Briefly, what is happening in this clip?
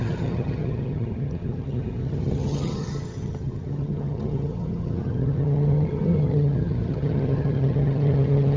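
Car engine and tyre noise heard from inside the car while driving at steady speed.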